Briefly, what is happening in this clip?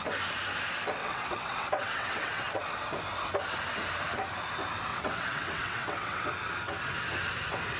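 A steam train rolling slowly past: the passenger cars go by first with a steady high wheel squeal and a low hum.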